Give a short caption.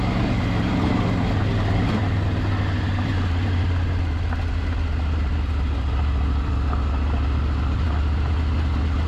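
Motor vehicle engine running steadily while driving off-road, its pitch slowly rising and falling with the throttle.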